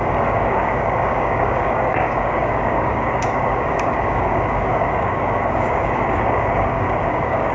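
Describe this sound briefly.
A person eating with a metal fork from a glass dish.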